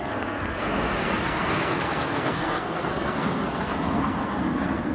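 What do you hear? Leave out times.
A formation of aerobatic jets flying past overhead.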